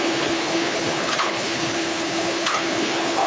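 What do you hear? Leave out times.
Ice cream cup filling machine running: a steady hiss over a constant hum.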